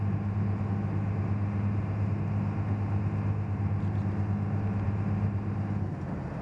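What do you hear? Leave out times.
Engine of a small harbour ferry heard from on board, a loud steady drone.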